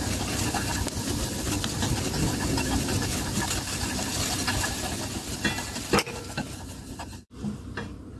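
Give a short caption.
Soy sauce sauce with minced garlic simmering and sizzling in a wok while a wooden spoon stirs it.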